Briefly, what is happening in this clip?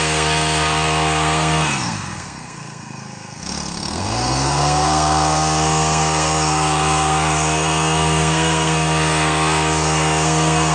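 Honda GX22 22cc four-stroke brushcutter engine idling.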